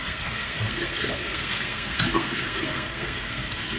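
Bathroom sink tap running steadily while something is rinsed under it, with a few faint splashes.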